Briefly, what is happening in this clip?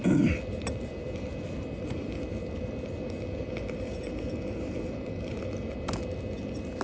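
Plastic food tray and titanium chopsticks being handled on a wooden table: scattered sharp clicks and clinks.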